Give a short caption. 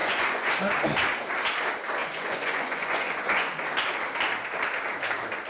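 Audience applauding.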